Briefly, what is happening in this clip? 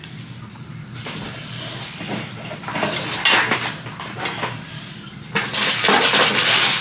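Hands handling hard plastic packaging: scattered clicks and clatter.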